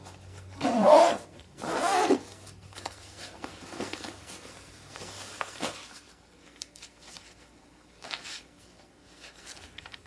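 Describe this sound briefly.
Zipper on a fabric bag pulled open and shut in short runs, with rustling and handling of the bag's contents between them.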